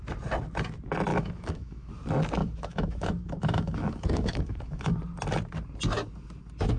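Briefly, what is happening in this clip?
Irregular knocks, clunks and rattles of someone moving about in and around a truck cab, over a steady low hum.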